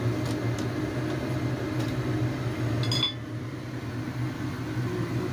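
Cooking at the stove: a pot of instant noodles with bean sprouts cooking over a steady low hum, with a few light clinks of a utensil against the pot. A sharper clink comes about three seconds in, and after it the background is a little quieter.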